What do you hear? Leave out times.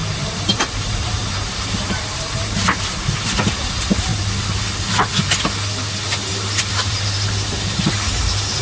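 Chef's knife cutting bell peppers on a wooden cutting board: irregular sharp knocks of the blade on the board.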